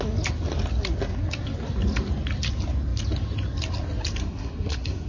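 Close-up biting and chewing of raw green mango, with many irregular sharp crunches over a low steady rumble.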